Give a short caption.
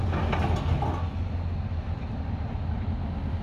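Hyundai crawler excavator's diesel engine running steadily, with several bursts of clattering and crashing as its bucket works and drops broken concrete blocks and rubble.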